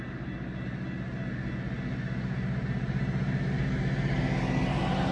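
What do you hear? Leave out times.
GO Transit MP40PH-3C diesel locomotive approaching the level crossing, its low engine hum growing steadily louder as it nears.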